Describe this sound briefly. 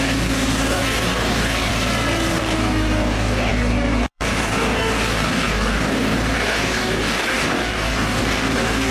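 Rolmex flail mulching head on an excavator, its rotor shredding brush and grass, over the machine's steady drone, whose tones waver in pitch as it works.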